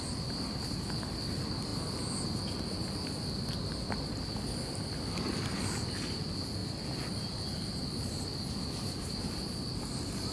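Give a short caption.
Insects trilling in one steady high-pitched tone, with a few faint soft clicks.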